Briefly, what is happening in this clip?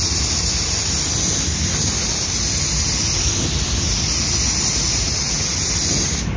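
Gravity-feed spray gun hissing steadily as it lays down clear coat.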